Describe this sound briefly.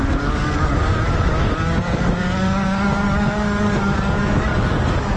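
Rotax Max 125 cc single-cylinder two-stroke kart engine at full race revs, its pitch climbing and dropping again and again as the kart accelerates and backs off around the track.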